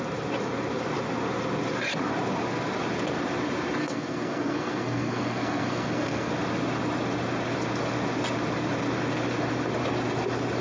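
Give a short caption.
Steady trickling and splashing of water circulating through aquarium tanks.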